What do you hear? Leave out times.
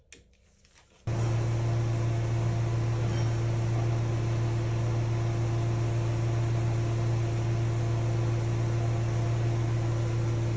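Light, scattered clicks and taps of small metal parts and hand tools being handled during engine assembly.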